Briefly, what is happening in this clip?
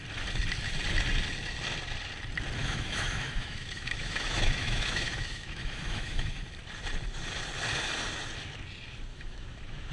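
Skis scraping and carving over hard-packed snow on a downhill run.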